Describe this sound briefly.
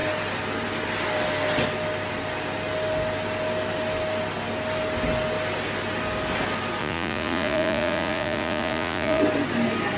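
Vacuum cleaner running steadily out of sight, with a faint held whine over its noise and a few light knocks.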